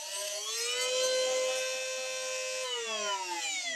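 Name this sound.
rotary tool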